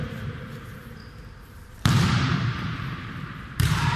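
A futnet ball being struck during a rally: two sharp ball impacts, about two seconds in and again near the end, each echoing through a large sports hall.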